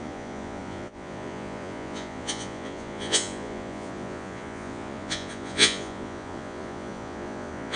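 Small hard clicks of gimbal mounting hardware tapping against the dark mounting plate as parts are fitted by hand. The clicks come in three pairs, each a light tick then a sharper click, over a steady hiss.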